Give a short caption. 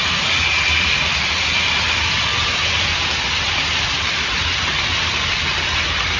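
A model Class 66 locomotive's factory-fitted DCC sound decoder plays a diesel engine running steadily through the locomotive's small speaker as it hauls a train of container wagons. Under it runs the steady hiss of the model wagons' wheels rolling on the track.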